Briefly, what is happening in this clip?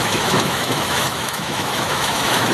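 Hail and rain pelting a wet asphalt road and the ground.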